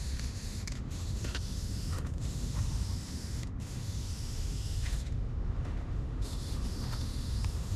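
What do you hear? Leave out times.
Aerosol spray paint can hissing in long bursts, broken by many short pauses where the nozzle is let go. A steady low rumble runs underneath.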